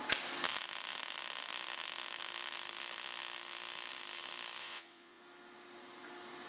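MIG welder arc running a bead on thin steel sheet, with the wire speed just turned up: a couple of sharp pops as the arc strikes under half a second in, then a steady crackling hiss that stops suddenly about four and a half seconds in. The even arc laid what is called quite a reasonable looking weld.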